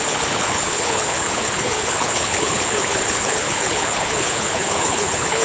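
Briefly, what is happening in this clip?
Shallow stream running steadily over a stony bed, with short low animal calls repeating throughout.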